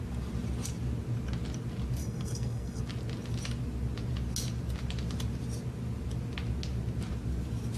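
Small plastic clicks and taps as shutter parts of a Gakkenflex twin-lens reflex kit camera are handled and fitted, with one sharper click about four and a half seconds in, over a steady low hum.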